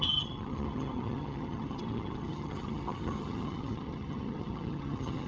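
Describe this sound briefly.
Heavy diesel engines of dump trucks and a hydraulic excavator running steadily. Sharp knocks and clanks come now and then.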